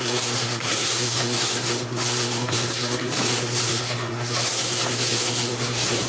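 Plastic wrapping crinkling and rustling as it is pulled off a microphone boom arm, with irregular crackles, over a steady low electrical hum.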